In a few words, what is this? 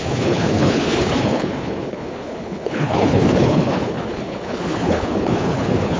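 wind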